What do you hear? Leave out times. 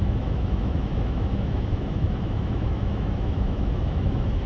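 Steady road and tyre noise with engine hum from inside a moving car's cabin, heaviest in the low range.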